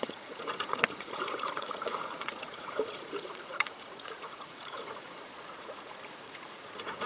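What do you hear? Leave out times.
Underwater sound picked up by a submerged camera.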